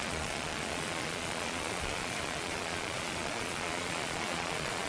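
Fast-flowing floodwater rushing steadily: a constant, even noise of moving water.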